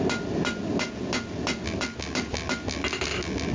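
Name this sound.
hammer on anvil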